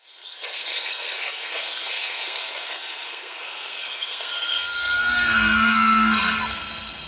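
A cow moos once, a long call lasting about two seconds that drops in pitch as it ends, peaking about five and a half seconds in. Before it, soft outdoor ambience with small bird chirps.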